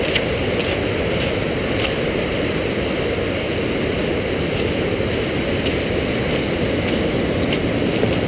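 Steady low rushing noise outdoors, with a few faint clicks scattered through it.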